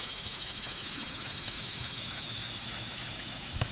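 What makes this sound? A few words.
waterfall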